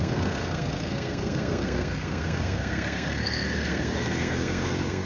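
Street traffic with a motor engine running close by, a steady low hum that fades away near the end.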